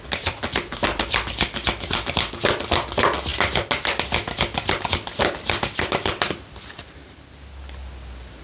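A deck of oracle cards being shuffled hand over hand: a quick, uneven run of soft card slaps and flicks that stops about six and a half seconds in.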